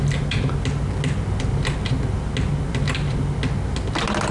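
Scattered sharp clicks from a computer keyboard, a few per second, ending in a quick rattling run of clicks about four seconds in, over a low steady hum.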